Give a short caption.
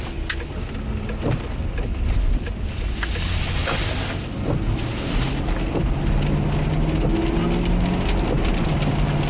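Inside the cabin of a Lexus LX 470.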